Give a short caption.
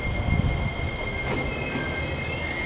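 JR Kyushu 815 series electric train rolling past at the platform.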